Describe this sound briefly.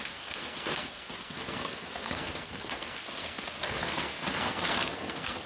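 Crushed malt grain pouring from a sack into the water in a stainless steel brew kettle during dough-in: a steady rushing hiss that swells and eases with the flow and breaks off briefly several times as the sack is shifted.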